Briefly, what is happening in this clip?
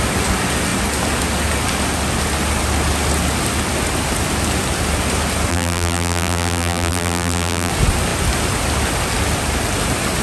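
Steady rain falling on a street and tree leaves.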